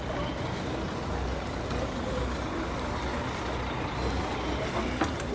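Steady low rumble and hiss of outdoor harbour noise with faint distant voices, and a single sharp knock about five seconds in.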